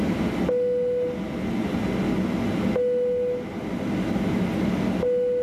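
Airliner cabin chime on a Boeing 737-800 sounding a single low 'pon' tone, repeated about every two seconds: the tail of one chime, then three more. Under the chimes is the steady rumble of the cabin as the jet taxis.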